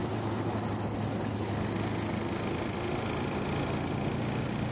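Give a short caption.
Bajaj Pulsar 220's single-cylinder engine running under way at city speed.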